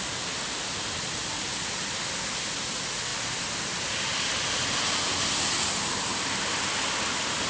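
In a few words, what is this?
bus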